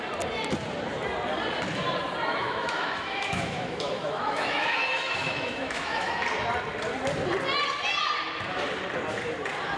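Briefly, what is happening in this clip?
Voices calling out and chattering in a reverberant gym during a volleyball rally, with sharp thuds of the volleyball being struck.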